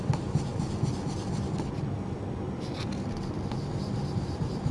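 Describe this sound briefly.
Very fine sandpaper rubbed by hand in light, quick strokes over the sealed surface of a painted icon board, smoothing out small raised spots in the first coat of finish.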